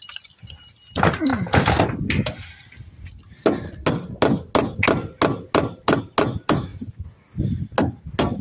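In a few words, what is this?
hammer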